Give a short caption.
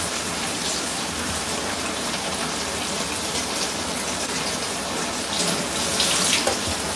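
Pot of aloo keema sizzling steadily on a gas stove, with a few soft rustles of fresh coriander being picked over.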